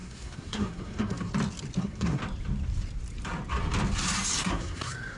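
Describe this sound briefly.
Handling noises as paper is stuffed into a sheet-metal camp stove's firebox and a chimney pipe is fitted onto its top.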